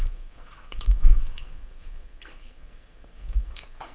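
A few isolated computer-keyboard key clicks spaced out over several seconds, with a dull low thump about a second in.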